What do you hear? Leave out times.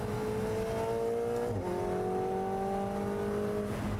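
McLaren 720S twin-turbo V8 through a Valvetronic Designs valved titanium exhaust on stock downpipes, driven hard.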